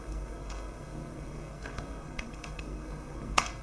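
Keystrokes on a computer keyboard: a handful of scattered taps, the sharpest one near the end, over a steady low hum.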